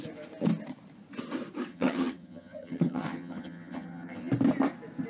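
Card and paper of a wire-bound address book being handled on a table: scattered light taps and knocks with some rustling, the sharpest knock about half a second in and another about four and a half seconds in.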